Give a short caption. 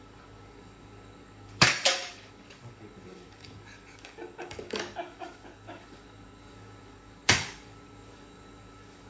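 Spring-powered toy blaster firing at a bee.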